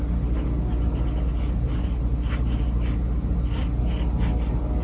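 Black fine-tip marker pen scratching on paper in a run of short, quick strokes, over a faint steady low hum.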